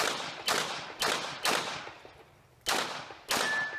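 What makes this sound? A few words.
pistol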